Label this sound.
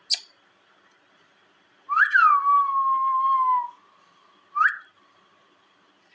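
whistle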